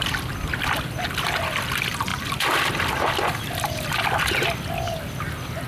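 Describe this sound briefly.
Shallow muddy paddy water splashing and trickling as hands grope through it and the mud for crabs.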